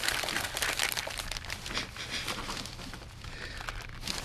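Thin plastic shopping bag crinkling and rustling as a hand rummages around inside it, in irregular bursts.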